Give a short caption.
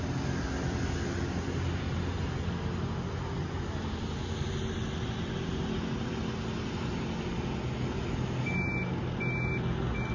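Steady low rumble of street traffic.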